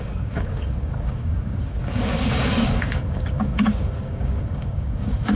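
Pressure-washer hose fittings and wand being handled with the machine off: a brief soft hiss about two seconds in, a light knock about three and a half seconds in and a sharp click near the end.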